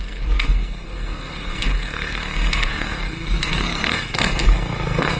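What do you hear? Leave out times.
Off-road dirt bike engine at low trail speed, revs rising and falling, with sharp knocks and clatter from the bike over roots and fallen logs.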